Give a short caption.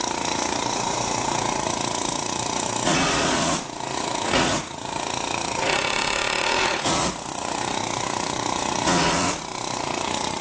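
Pneumatic air hammer chattering against a steel lower control arm, driving out the old pressed-in bushing. It stops and restarts several times.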